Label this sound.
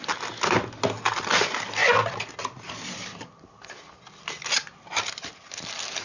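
paper packaging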